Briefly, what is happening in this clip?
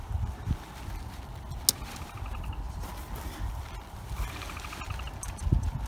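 Tent poles and plastic pole clips being handled while a lightweight backpacking tent is pitched.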